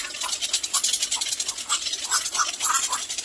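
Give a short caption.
Birds giving short, rapid, irregular chirping calls.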